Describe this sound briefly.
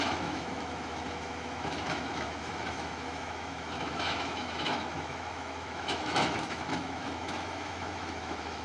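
Tata Hitachi hydraulic excavator's diesel engine running steadily as it digs into a pile of broken rock.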